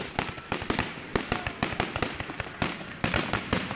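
Aerial fireworks bursting overhead: a rapid, irregular string of sharp bangs and pops, several a second.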